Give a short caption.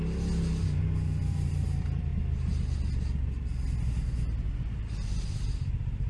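Motorcycle engine running at low speed in slow traffic, with a steady low rumble throughout.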